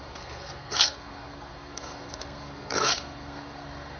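Two strokes of a round chainsaw file scraping across a chain cutter, a short one about a second in and a longer one about three seconds in: hand-sharpening the cutters of a chainsaw chain.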